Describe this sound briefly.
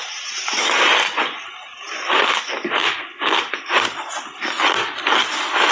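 Crunching ice: a matcha-powder-coated block of refrozen ice bitten and chewed.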